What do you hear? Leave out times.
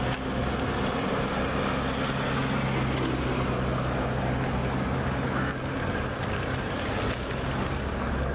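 Road roller's engine running steadily.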